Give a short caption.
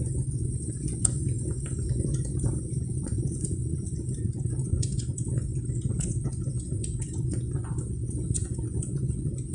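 Oak, beech and hornbeam logs burning in the firebox of a natural-draft solid-fuel boiler: a steady low rumble of the flames with scattered sharp crackles and pops from the wood.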